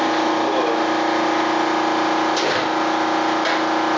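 Electric shop air compressor running with a steady hum. A few sharp knocks sound over it, the loudest just before the middle and two smaller ones later on.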